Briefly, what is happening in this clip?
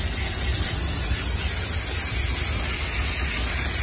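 Aerosol can of spray adhesive spraying in a steady hiss.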